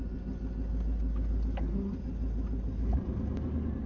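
A 22-foot RV driving slowly on a gravel road, heard from inside the cab: a steady low engine and road rumble, with one short bump about three seconds in.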